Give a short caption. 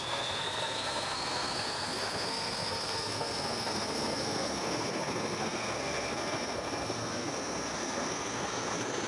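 Class 40 diesel locomotive 40106 passing under power with its coaches: the turbocharger whistle of its English Electric 16SVT engine climbs steadily in pitch over the engine's rumble and the clatter of wheels on the rail joints.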